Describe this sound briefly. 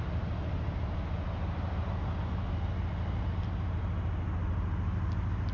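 2019 Ford F-150 Shelby Super Snake's supercharged V8 idling, a low, even rumble that holds steady throughout.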